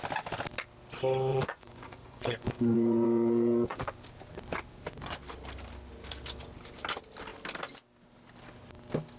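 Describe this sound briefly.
Workshop handling noises under a car: scattered metal clinks, knocks and scrapes of tools and parts.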